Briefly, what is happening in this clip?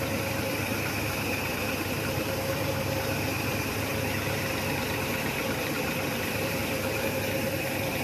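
Small saw-type cotton gin running steadily while raw cotton is fed in, its belt-and-pulley drive giving a constant mechanical hum with a steady high whine.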